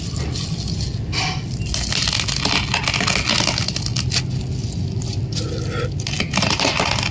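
Plastic stretch film and bubble wrap crinkling and tearing as a parcel is cut open by hand. It comes in two spells of crackling, one about one and a half seconds in and one about six and a half seconds in, with quieter rustling between.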